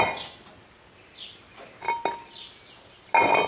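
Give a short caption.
Steel disc-plow parts clinking and clanking as they are handled: about five separate metal knocks, each with a short ring.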